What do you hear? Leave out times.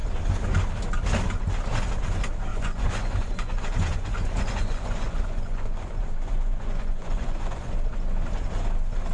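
Mitsubishi Fuso 220 PS truck's diesel engine running steadily under way, heard from inside the cab, with frequent short rattles and knocks over it.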